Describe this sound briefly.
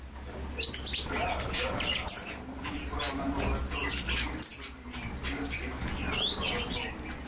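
Hoopoe flapping and fluffing its wings in a dust bath, with several sharp flurries, amid many short high bird chirps throughout.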